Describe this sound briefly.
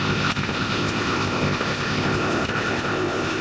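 Motorcycle riding at around 90 km/h: a steady engine drone blended with heavy wind rush on the bike-mounted camera's microphone, with no gear changes or sudden events.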